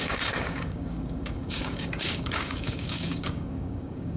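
Paper pages of a spiral-bound notepad being flipped and rustled: a quick run of soft flicks and rustles, dying away after about three seconds.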